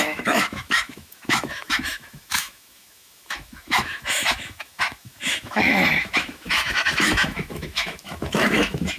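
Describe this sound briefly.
A cavapoo puppy panting hard and scuffling on carpet while it tears around in a bout of zoomies. The sound is irregular.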